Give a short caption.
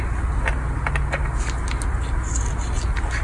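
Scattered small metallic clicks, taps and light scrapes of tools and engine parts being handled on a workbench, over a steady low hum.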